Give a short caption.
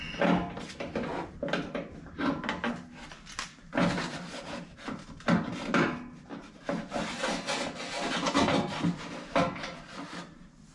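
Hand-tool work on a side-by-side's rear bodywork: irregular clicks, knocks and clatter as the bolts holding the plastic rear cover are undone and the cover is worked free.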